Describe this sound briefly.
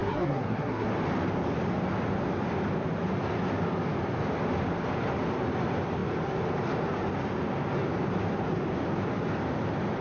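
Steady drone of a moored car ferry's engines and machinery running, with a few faint steady low tones in an even rumble.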